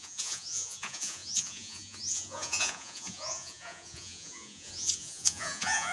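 Animal calls: short, high chirps that sweep upward and repeat every half second or so, then a louder, longer whining call near the end.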